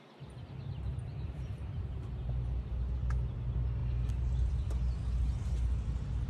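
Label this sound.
car engine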